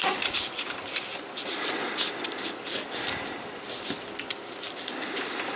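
Paper rustling and crackling as an origami sheet is folded and creased by hand, with many small crisp ticks and one sharper crackle past the middle.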